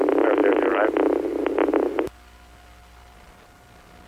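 Police two-way radio transmission: a narrow, tinny burst of garbled, unintelligible radio audio that cuts off abruptly a little over two seconds in. After the cut there is faint radio hiss with a thin steady tone.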